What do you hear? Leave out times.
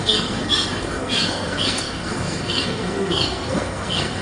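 A bird chirping in quick series of short notes that fall in pitch, over a steady low background.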